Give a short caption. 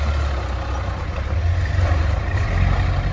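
Mahindra CJ3B jeep's engine revving up and down under load, its pitch rising and falling again and again.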